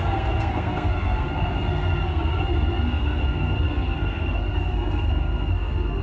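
Dubai Metro train running on its elevated track, heard from inside the car: a steady low rumble with a high whine held over it.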